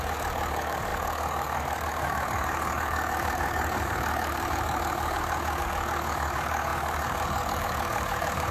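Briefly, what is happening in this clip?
1995 Dodge Ram 3500's Cummins 5.9 12-valve inline-six turbodiesel idling steadily.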